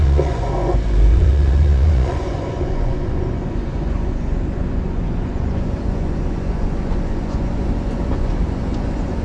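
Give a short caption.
Car driving along a road.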